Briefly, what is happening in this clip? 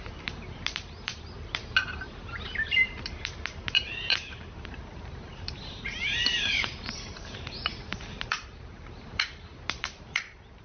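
A metal fork clinking and scraping in a small steel cup, many sharp clicks, over a crackling campfire.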